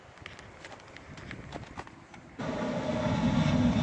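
Airplane flying over, a loud steady rumble with a low droning hum that comes in suddenly about two and a half seconds in. Before it, faint outdoor background with a few light clicks.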